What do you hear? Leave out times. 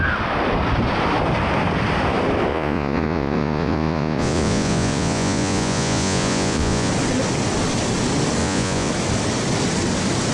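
Loud, steady rushing of a steep whitewater river rapid close to the microphone, with water splashing and wind noise on the microphone as a kayak runs through it.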